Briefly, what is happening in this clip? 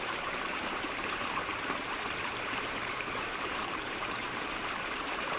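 Small woodland brook running steadily, water rushing and splashing over stones and fallen twigs.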